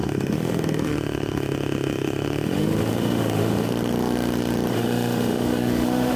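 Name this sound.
model airplane engine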